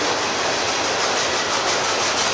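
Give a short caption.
A train's cars rolling past without a break: a steady rush of steel wheels on rail with a rhythmic clickety-clack over the rail joints.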